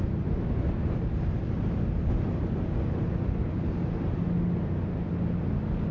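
Car ferry's engines running steadily as it approaches, a low hum under wind buffeting the microphone and the wash of water.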